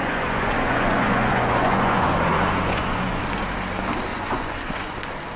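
A car drives past, its engine and tyre noise rising to a peak about one and a half seconds in, then fading away over the next few seconds.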